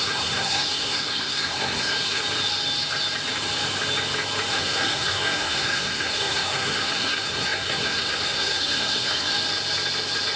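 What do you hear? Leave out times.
Drill mill running, drilling a small pin hole through a metal part: a steady motor and spindle whine over a hiss, holding even throughout.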